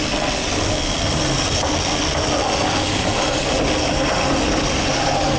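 OO gauge model locomotive running slowly on its track while shunting: a faint, steady motor whirr with a few light clicks of the wheels over the track, the sharpest near the end.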